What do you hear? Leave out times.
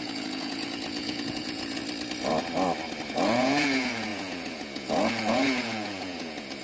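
Mantis tiller's small engine running steadily.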